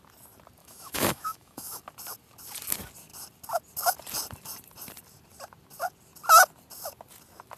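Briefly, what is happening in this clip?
Rabbit nibbling grass.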